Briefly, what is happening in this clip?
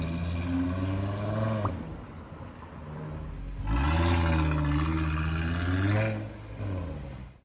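Audi RS Q3's turbocharged five-cylinder engine through a straight-piped exhaust, revving loudly as the car accelerates away. Its pitch climbs and drops back in several surges.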